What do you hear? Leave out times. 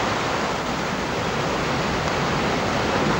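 Steady rushing noise of sea surf and wind, an even hiss with no single wave break standing out.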